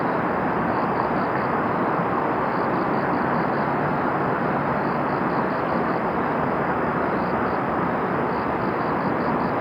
Shuishang Ln., Puli Township - early morning
early morning
Zoom H2n MS+XY
Puli Township, 水上巷, 19 April